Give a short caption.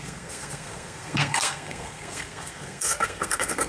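Metal spatula knocking and scraping against porcelain dishes while ammonium chloride powder is spooned in and mixed with salt.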